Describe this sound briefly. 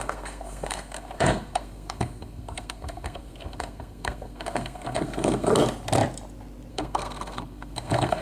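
A screw being turned by hand into a plastic toy hull, heard as many small, irregular clicks and scrapes.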